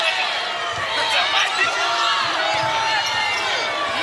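Basketball game sound on court: a ball dribbling on the hardwood amid players' and crowd voices in the arena, at a steady level with no single loud event.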